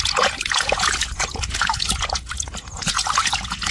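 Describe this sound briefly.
Water sloshing, splashing and trickling as a plucked duck carcass is rinsed by hand in pond water.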